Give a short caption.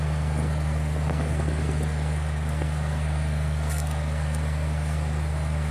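A loud, steady low mechanical hum that does not change, with a few faint ticks over it.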